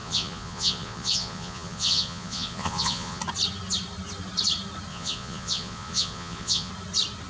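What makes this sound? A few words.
bird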